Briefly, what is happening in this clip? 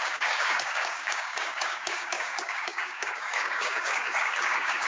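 Audience applauding in a lecture hall.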